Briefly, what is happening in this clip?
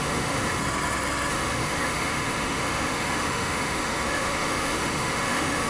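SNCF diesel shunting locomotive 69292 idling steadily, a continuous engine hum with a steady high whine.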